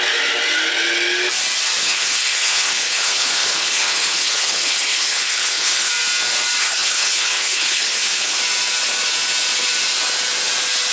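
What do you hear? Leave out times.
An angle grinder spinning a rotary spark gap winds up with a rising whine.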